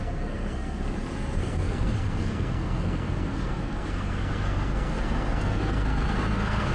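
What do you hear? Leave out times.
A city bus drives past close by on the street.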